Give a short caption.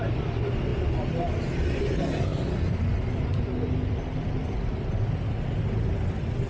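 Road traffic at a busy intersection: cars and motorbikes drive past with a steady engine rumble.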